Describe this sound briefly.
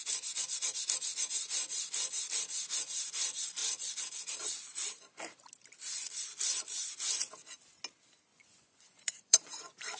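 Hand wire brush scrubbing a wet, rusty flat steel bar in a tub of water. Runs of fast back-and-forth scratching strokes are broken by short pauses.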